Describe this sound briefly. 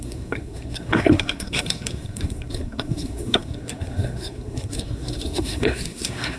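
Cordless electric ratchet driving bolts into the aluminium case of a Mitsubishi W4A33 automatic transmission.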